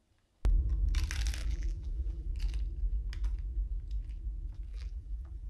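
A hard corn taco shell crunching loudly as it is bitten into, about half a second in, followed by a few single crunches while it is chewed. A steady low rumble starts suddenly with the bite and runs underneath.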